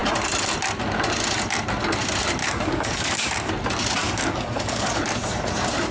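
Antique stationary gas engines running, the nearest one running smoothly on propane. A sharp knock comes about once a second over a steady mechanical clatter and low hum.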